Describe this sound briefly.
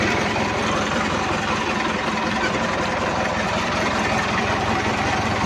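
Forklift engine running steadily.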